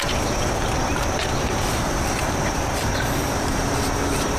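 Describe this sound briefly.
Scattered light clicks and knocks of hands handling plastic crankcase-vent hoses and their fittings in a car's engine bay, over a steady low rumble.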